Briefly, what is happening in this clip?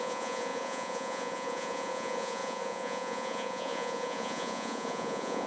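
CNC milling cutter cutting a metal block under flood coolant.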